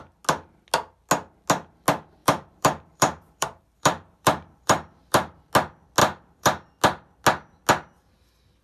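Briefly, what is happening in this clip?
Hammer tapping a wide oak wedge into the slotted top of a hickory handle to lock a cross peen hammer head on it.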